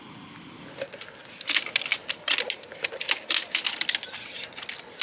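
A faint steady hiss from a gas camping stove under a pot of eggs. About a second in, the pole frame of a folding camp chair starts clicking and clacking in quick irregular bursts as it is unfolded and its poles snap into place.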